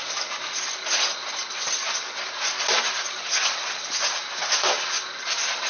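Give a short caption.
Toilet paper being pulled off the roll.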